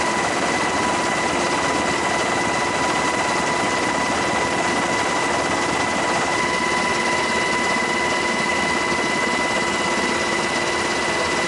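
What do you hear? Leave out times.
Steady aircraft engine drone with several constant whining tones.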